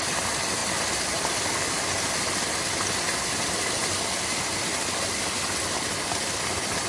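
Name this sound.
rushing noise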